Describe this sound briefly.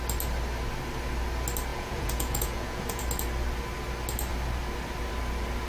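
Irregular clicks of a computer mouse as lines are picked point by point, over a steady low electrical hum and a faint steady high tone.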